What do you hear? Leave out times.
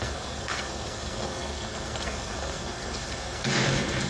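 Cookware clanking over a steady background hiss.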